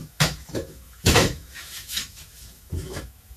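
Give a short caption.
Metal engine parts knocking and clanking as a hand rummages through a plastic storage tote: a handful of separate knocks.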